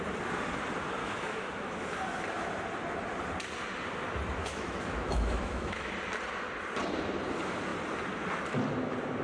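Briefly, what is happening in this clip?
Ice hockey play on the rink: a steady scraping of skates on ice.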